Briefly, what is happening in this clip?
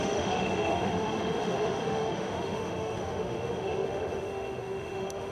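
Helicopter flying away after take-off.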